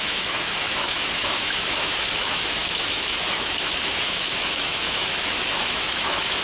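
Steady rain ambience: an even, unbroken hiss of falling rain.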